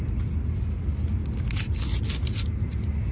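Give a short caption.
Steady low rumble of a Shinkansen bullet train's passenger cabin at speed.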